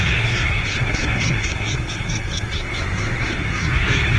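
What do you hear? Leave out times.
Paragliding variometer beeping in a rapid run of short high beeps, the signal that the glider is climbing in lift, over a steady rumble of wind on the microphone.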